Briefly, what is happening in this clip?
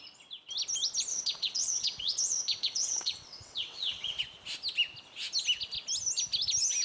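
Small birds chirping and tweeting in rapid, dense phrases, in three long bouts separated by short quieter pauses.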